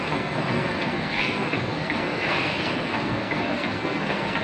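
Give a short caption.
Sticker die-cutting machine running with its flywheel spinning.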